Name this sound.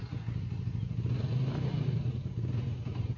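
motorcycle engine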